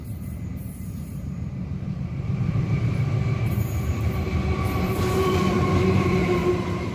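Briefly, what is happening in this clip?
Passenger train passing close by.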